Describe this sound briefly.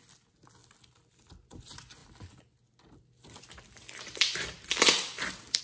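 Hands squeezing and stretching a thick lump of glossy slime, making irregular crackling and popping sounds.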